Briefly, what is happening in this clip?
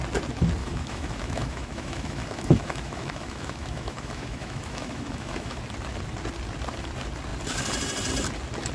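A few wooden knocks as a plank is set against the door frame.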